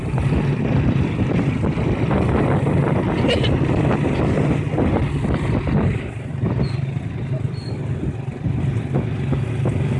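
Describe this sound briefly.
Small Honda underbone motorcycles with single-cylinder four-stroke engines running along the road, their engines droning steadily.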